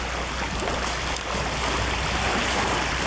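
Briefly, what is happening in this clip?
Outdoor noise on an old camcorder's microphone: a steady hiss over a constant low hum.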